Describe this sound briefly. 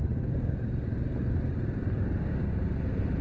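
2019 Yamaha Grizzly 700 ATV's single-cylinder engine running steadily, its pitch rising and falling a few times with the throttle.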